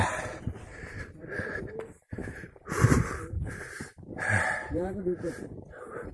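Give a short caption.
A man breathing hard and panting from the climb at high altitude: repeated heavy breaths in and out.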